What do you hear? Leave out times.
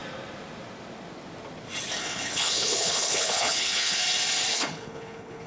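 Loud hiss of fluid rushing through a hydraulic maintenance valve as it is opened.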